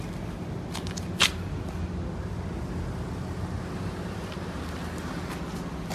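Iseki CAC245 mini tiller's 1.6 hp four-stroke engine idling steadily with the tines at rest. There is one sharp click about one and a half seconds in.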